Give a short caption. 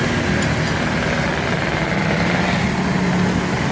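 Road traffic: motor vehicle engines running and passing, a steady hum that swells and fades slowly.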